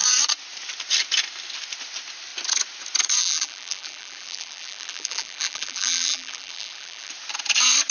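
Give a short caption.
Sharp clicks and knocks from hand-tool work on a timber-framed wall, coming in irregular quick clusters.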